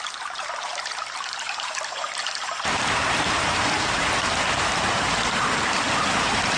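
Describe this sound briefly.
Steady rush of running water from a garden water feature. It fades in faintly.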